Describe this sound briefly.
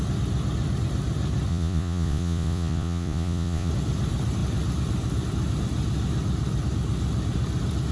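Boeing B-17G Flying Fortress's Wright R-1820 Cyclone nine-cylinder radial engines idling on the ground with propellers turning, a steady low rumble that holds even throughout.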